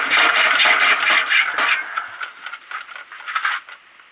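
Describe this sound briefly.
Hand hacksaw cutting a workpiece clamped in a vise.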